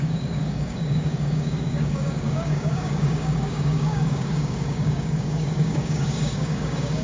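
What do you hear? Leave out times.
JCB tracked excavator's diesel engine running steadily with a low hum.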